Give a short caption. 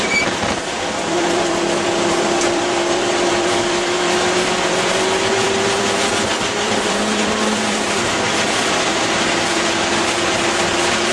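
A 2001 Ford Escort ZX2's 2.0-litre four-cylinder engine, heard from inside the cabin during hard track driving, its pitch climbing several times under acceleration and falling back between climbs, over heavy wind and road noise.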